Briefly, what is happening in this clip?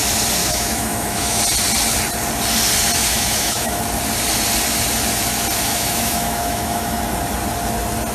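Ground beef sizzling in a smoking-hot cast iron skillet as a meatball is smashed flat under a metal spatula.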